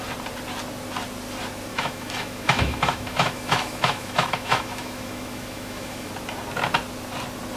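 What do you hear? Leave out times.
Light clicks and taps of a screwdriver working the screw that holds the optical drive in a plastic laptop base.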